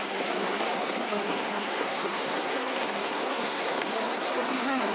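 Rocky river running over boulders and small rapids: a steady, even rush of water.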